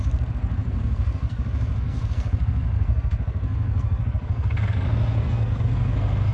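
Quad (ATV) engine running under throttle as the quad crosses a leaf-covered slope. It pulls harder a little before four and a half seconds in.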